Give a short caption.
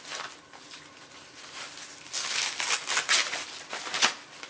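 Plastic packaging crinkling and rustling as it is handled.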